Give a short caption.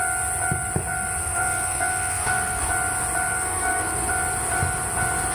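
Kanto Railway KiHa 0 diesel railcar rolling in with the clatter of its wheels over rail joints.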